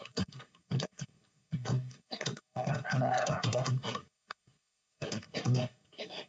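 Computer keyboard being typed on fast: rapid runs of keystroke clicks, dense for a couple of seconds, a short pause, then another run.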